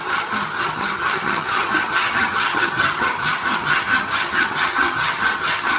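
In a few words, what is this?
hand saw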